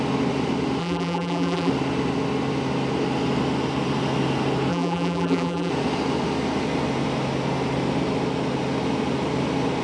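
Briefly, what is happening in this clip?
Helicopter engine and rotor noise heard from inside the cockpit: a steady, loud drone with an even low hum during takeoff and climb-out.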